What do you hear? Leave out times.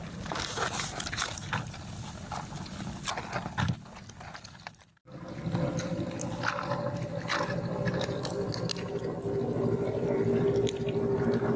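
Wet clicking, scraping and dripping of live shrimp and crabs being handled and moving about on a wet plastic sheet. After a short break, a steady low hum runs under the clicks.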